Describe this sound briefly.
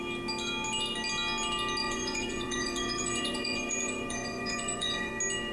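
A hand-held cylindrical wind chime swung gently, its clapper striking a quick, irregular tumble of bright, high tinkling notes. Under it, a crystal singing bowl keeps up a steady low ringing that slowly fades.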